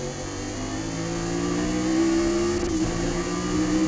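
Chevrolet Nova race car's V8 engine under way on track, heard muffled from inside the cockpit as a steady drone whose pitch climbs slowly, with a brief dip about three seconds in.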